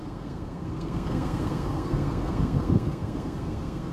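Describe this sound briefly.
Road vehicle heard from on board while driving: a steady rumble of engine and tyres, with scattered short knocks from bumps.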